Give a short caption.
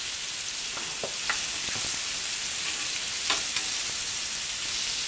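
Flour-coated beef stew meat sizzling steadily in hot olive oil in a skillet as it browns, with a few faint clicks.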